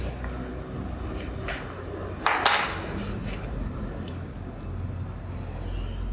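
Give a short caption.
A marker writing on a whiteboard: a few short, scratchy strokes.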